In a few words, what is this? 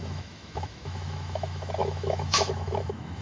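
mouse click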